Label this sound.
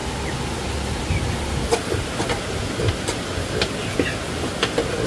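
farm animals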